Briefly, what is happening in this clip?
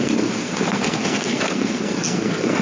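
Domestic cat purring steadily and quietly, close up, with scattered soft rustles and clicks on top.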